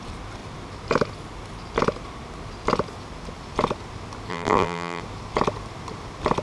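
KMD-2.5 compression-ignition model engine being flicked over by hand at the propeller: seven sharp clicks, about one a second, as the prop snaps through compression. The engine is not firing.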